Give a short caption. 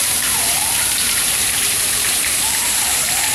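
Running water trickling and splashing steadily over the rocks of a shallow pool, a constant hiss-like patter.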